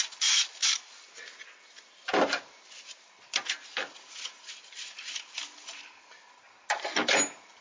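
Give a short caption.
Ratchet wrench with a 10 mm socket undoing the ignition coil's hold-down bolt.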